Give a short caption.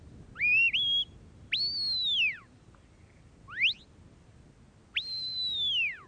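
A sheepdog handler's whistled commands to a working Border Collie.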